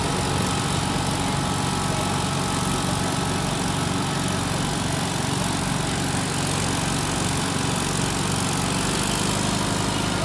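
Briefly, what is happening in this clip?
Garden pulling tractor's engine running at full throttle under heavy load as it drags a weight-transfer sled, steady and loud.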